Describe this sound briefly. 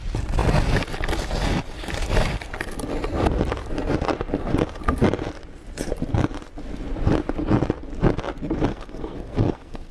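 Close-miked biting and chewing of a block of shaved buckwheat ice.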